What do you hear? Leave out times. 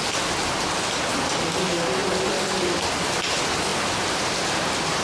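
Steady gentle rain falling on a leafy flowering shrub, an even wash of rain with many separate drop hits on the leaves.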